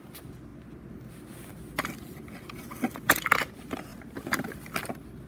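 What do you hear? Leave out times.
A cardboard and clear-plastic toy box being handled and pried open by hand: irregular rustling, crinkling, scraping and clicks, some louder than others.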